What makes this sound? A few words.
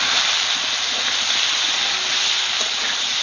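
frying vegetables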